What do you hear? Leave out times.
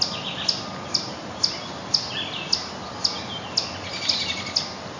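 Outdoor summer ambience.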